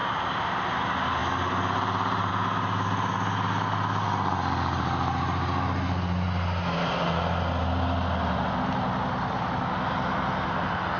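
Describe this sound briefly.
Vehicles of a procession passing steadily along the road.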